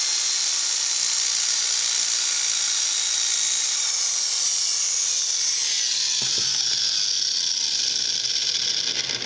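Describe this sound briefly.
Handheld power drill running with a high whine as its bit is pressed at an angle to widen a hole in a PVC pipe cap.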